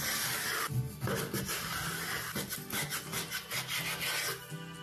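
Chef's knife slicing raw chicken breast on a bamboo cutting board: the blade draws through the meat and rubs and knocks on the wood in repeated strokes, with one louder knock a little over a second in.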